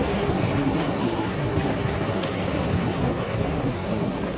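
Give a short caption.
Goweil baler-wrapper running steadily under power.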